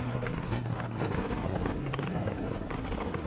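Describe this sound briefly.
Yamaha MT-07's parallel-twin engine running at road speed under heavy wind rush, its pitch shifting up and down several times with throttle and a gear change.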